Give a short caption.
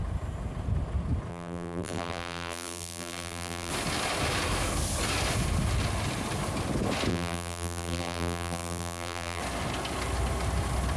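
Diesel engines of heavy road-building machinery running.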